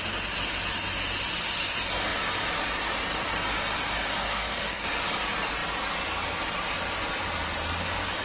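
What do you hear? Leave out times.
Oxy-fuel gas cutting torch hissing steadily as it cuts through steel plate about 3 cm thick.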